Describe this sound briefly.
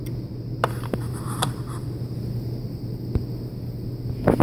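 A chrome Zippo lighter handled in its cardboard box: a few light clicks.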